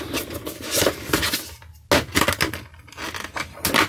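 Clear plastic packaging crackling and crinkling as a boxed model is unpacked: the cardboard box slid open and the plastic blister tray and bag handled, in a run of sharp crackles, loudest about two seconds in and near the end.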